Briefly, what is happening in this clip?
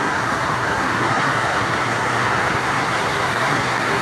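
Steady hiss of road traffic, even and unbroken.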